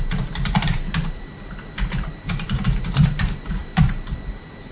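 Typing on the keyboard of a Commodore 64: a run of irregular key clicks as a LOAD command is entered, with one louder keystroke about four seconds in.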